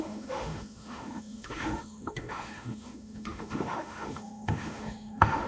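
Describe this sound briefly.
A metal fork scraping and clicking against a skillet as eggs are stirred, in a long run of short irregular scrapes and taps, with a couple of louder knocks.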